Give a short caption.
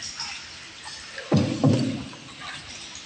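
Water sloshing and splashing around a small boat in a cave river.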